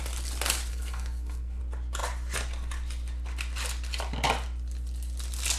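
Foil and clear plastic wrapping crinkling and tearing as a sealed trading-card box is unwrapped by hand, in irregular scrunches, over a steady low hum.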